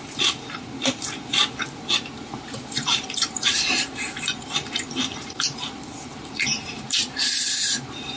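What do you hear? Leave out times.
Close-miked chewing and wet mouth and lip smacks of someone eating rice, fish and greens, in short irregular clicks over a faint steady hum.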